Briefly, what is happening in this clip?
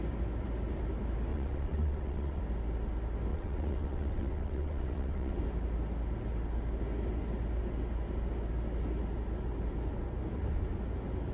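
Steady road and tyre noise with a low rumble from a car cruising at highway speed, heard inside the cabin.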